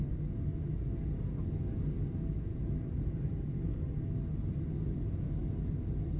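Steady low cabin drone inside a Boeing 737-800, from its CFM56-7B turbofan engines running, heard through the fuselage.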